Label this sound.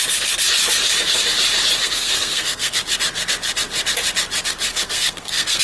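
sanding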